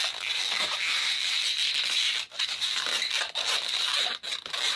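Yellow 260 latex modelling balloon being twisted and rubbed between the hands, a continuous squeaking, rubbing noise that breaks off briefly about halfway through and again near the end.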